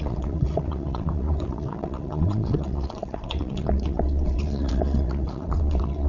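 Close-up wet chewing and small sticky clicks as ripe jackfruit flesh is eaten and pulled apart by hand, with a low rumble underneath from about halfway through.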